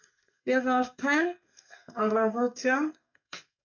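A woman speaking Armenian in two short phrases, with one short click near the end.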